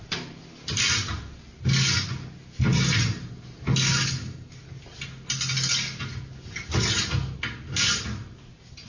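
Ratchet wrench with a hex (Allen) bit clicking in short bursts, about nine strokes roughly a second apart, as it screws a radiator valve's hex-socket tailpiece fully into the radiator.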